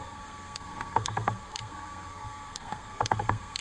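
Clicks of a computer mouse and keyboard: single clicks, with two quick runs of three or four clicks about a second in and again near three seconds in, over a faint steady tone.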